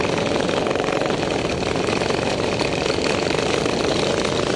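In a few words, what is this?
minibike engine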